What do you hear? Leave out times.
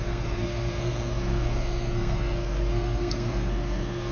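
Steady low machine hum with a constant tone above it, and a few faint light clicks from hands pressing a clear stamp onto EVA foam.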